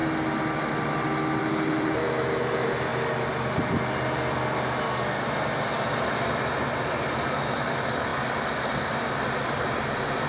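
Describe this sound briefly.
Self-propelled forage harvester and the tractor alongside it running steadily while chopping the crop and blowing it into the trailer: an even, unbroken drone of engines and cutting machinery.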